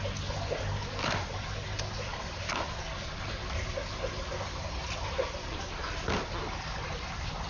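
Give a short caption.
Fresh-caught fish handled on a tiled floor.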